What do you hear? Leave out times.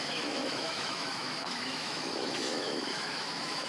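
Forest ambience: insects droning on one steady high note.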